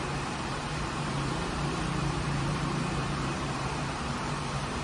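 Bakery's rotating-hearth bread oven running: a steady rushing noise from its burner and drive with a constant low hum.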